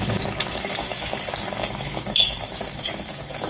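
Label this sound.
frying food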